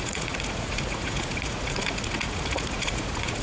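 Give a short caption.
Snapping shrimp crackling underwater.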